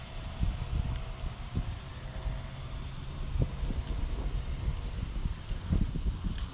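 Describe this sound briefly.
Wind buffeting an outdoor microphone.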